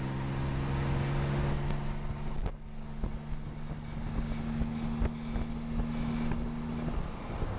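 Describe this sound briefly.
Classic car's engine running at highway speed, heard from the driver's seat over wind and road noise.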